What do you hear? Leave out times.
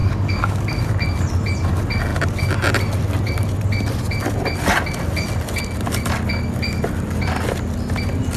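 Coir rope and dry coconut husk rustling and scraping as hands thread and knot the rope, with a few sharp clicks.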